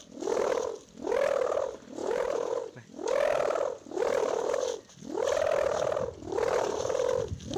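Bamboo sendaren (Javanese kite hummer bow strung with a ribbon) swung back and forth by hand, humming in loud swells about once a second. Each hum rises in pitch as the bow gathers speed, holds briefly, then falls away.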